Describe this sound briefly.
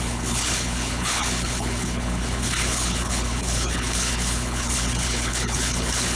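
Stick (arc) welding: a flux-coated rod burning in a steady crackling hiss as it welds the axle tubes to the center section of a Ford 8.8 rear axle housing.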